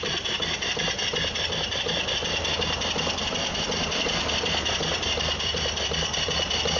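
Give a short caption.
Single-cylinder vertical live steam engine running steadily on boiler steam at about 200 to 300 rpm: a fast, even beat of exhaust chuffs over a constant steam hiss.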